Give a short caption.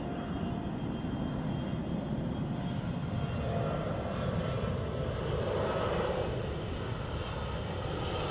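Boeing 777-300ER's twin GE90-115B turbofans on final approach, passing close by.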